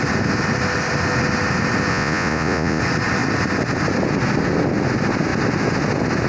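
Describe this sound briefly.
Hyundai 215 crawler excavator's diesel engine running steadily as the machine is driven off a lowbed trailer.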